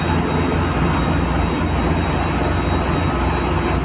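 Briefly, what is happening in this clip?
Motor grader's diesel engine running steadily at road speed, heard from inside the cab with road noise.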